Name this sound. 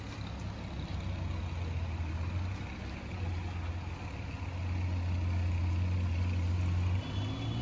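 car engine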